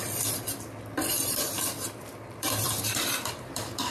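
Slotted spoon stirring and scraping rice and vegetables in the bottom of a pressure cooker, in several separate scraping strokes. The raw rice is being fried with the vegetables before the water goes in.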